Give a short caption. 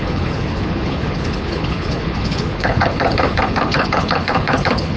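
Steady rain hiss, with scattered clicks and knocks.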